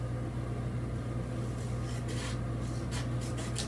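Scissors cutting a small paper hang tag: a few quiet snips and paper rustles in the second half, over a steady low electrical hum.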